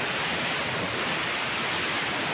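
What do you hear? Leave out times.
Stihl MS 382 two-stroke chainsaw running at full throttle under load, ripping lengthwise along the grain of a wooden beam.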